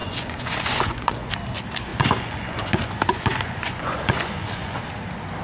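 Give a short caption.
Basketball bouncing on a concrete court, about six single thuds at uneven spacing.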